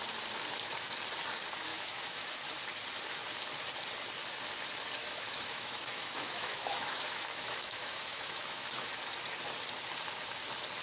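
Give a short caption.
Sayur lodeh, vegetables in coconut milk, cooking in a wok with a steady hiss, stirred with a spatula that gives a few sharp clicks against the pan.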